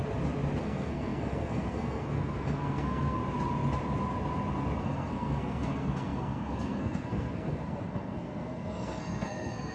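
Queensland Rail electric multiple-unit suburban train running along the platform with a steady rumble and motor hum, its wheels clicking over rail joints. A high-pitched squeal joins about nine seconds in.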